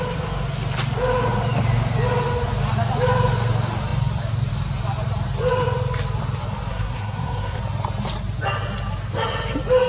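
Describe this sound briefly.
Macaque crying: a long series of short, high, evenly pitched cries, some in quick runs and some spaced apart.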